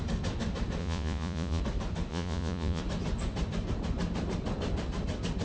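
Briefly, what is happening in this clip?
Steam locomotive running down the track, heard from the open car behind it.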